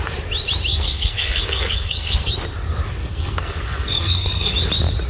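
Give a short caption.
A small songbird singing.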